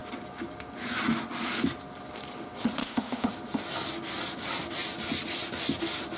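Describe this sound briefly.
220-grit sandpaper rubbed by hand over the old shellac finish of a wooden radio cabinet in runs of quick back-and-forth strokes with short pauses. It is scuffing the crazed shellac to break the glaze, not sanding down to bare wood.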